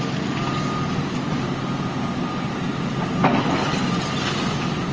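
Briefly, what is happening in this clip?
Demolition excavator running steadily with a thin high whine, its hydraulic crusher jaws biting through a concrete floor slab. Scattered crunches and clatters of breaking concrete and falling rubble break through.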